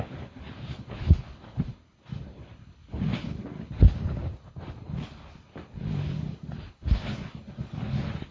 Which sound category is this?
Sound effects > Objects / House appliances